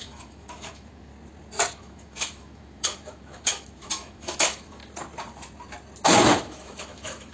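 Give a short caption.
Irregular clicks, taps and knocks of hands working on a fan coil unit's sheet-metal frame and wiring as it is stripped for scrap.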